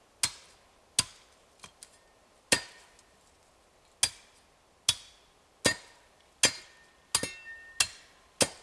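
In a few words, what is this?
spade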